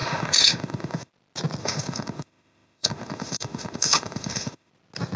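Packaging of a trading-card box crinkling and rustling as it is handled and opened by hand. It comes in short stretches with brief pauses and a couple of sharp clicks, about half a second in and again about four seconds in.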